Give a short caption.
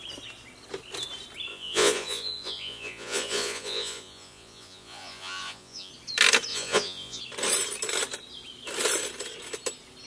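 Irregular knocks, clinks and a few scraping sounds from hand work on the timber of the house, with birds chirping faintly in the background.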